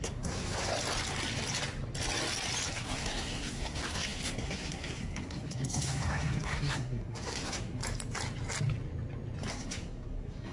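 Close-up eating sounds: chewing and crunching of fried catfish and fries, with sharp clicks and crinkling of paper and foil as the food and its wrapping are handled. A dense stretch of crackle comes about a half to two and a half seconds in.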